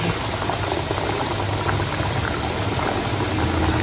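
Hot oil sizzling and crackling steadily in a pan as a batch of masala mathri, flaky fried dough crackers, deep-fry. A low steady hum runs underneath.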